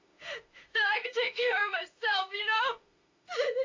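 A woman crying hard, sobbing in several wavering, breaking bursts of voice with short gaps between them.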